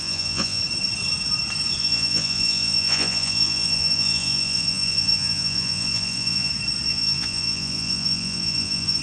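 Insects droning steadily at a high, unchanging pitch, under a low rumble, with a few faint ticks.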